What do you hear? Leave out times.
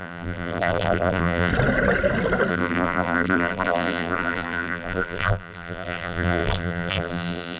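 Scuba regulator breathing underwater.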